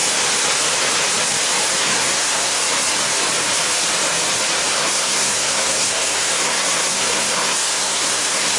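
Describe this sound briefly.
Safety valves of the rebuilt Bulleid West Country class steam locomotive 34046 Braunton blowing off with a loud, steady hiss: the boiler is at full working pressure while the engine stands.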